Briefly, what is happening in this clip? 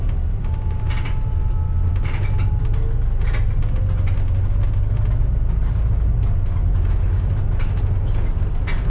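Service bus driving along a town street: a steady low engine rumble with a faint whine that glides up and down as it speeds up and slows, and scattered rattles and creaks from the bodywork.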